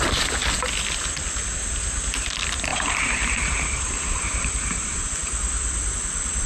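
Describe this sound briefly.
Handling noise from a spinning rod and reel held close to the microphone, with a few light clicks and knocks, over a steady high hiss.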